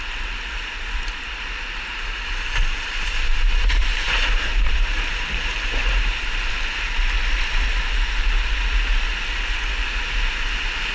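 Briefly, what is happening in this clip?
Whitewater rapids rushing around an open canoe.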